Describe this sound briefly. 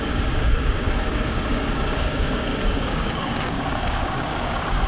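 Force Gurkha's four-cylinder diesel engine running at low revs as the 4x4 crawls down a steep, rocky slope. It is steady.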